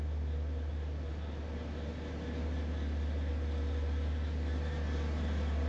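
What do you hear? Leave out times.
A farm machine's engine running steadily with a low rumble while bedding is spread in the freestalls.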